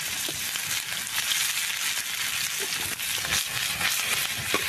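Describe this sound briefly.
Chopped onion sizzling as it fries in oil in a small frying pan, with a spoon scraping and clicking against the pan as it is stirred.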